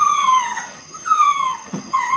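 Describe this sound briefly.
An eight-week-old Belgian Malinois puppy gives a long string of short, high yips and whines, each falling in pitch.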